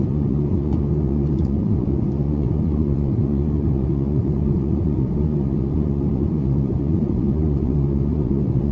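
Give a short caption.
Steady engine and airflow noise inside the cabin of a Boeing 737 MAX 9 with CFM LEAP-1B turbofans, climbing out above the clouds. The noise is loud and even, low and dull in tone, with no change in level.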